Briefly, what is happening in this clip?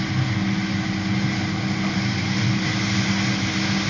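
Canal tour boat's engine running at a steady low hum.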